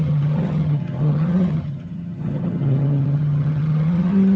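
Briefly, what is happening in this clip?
Saloon stock car's racing engine heard from inside the stripped cockpit, running hard with its pitch repeatedly dropping and climbing back as the throttle is lifted and reapplied.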